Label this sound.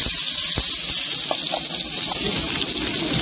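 frying pan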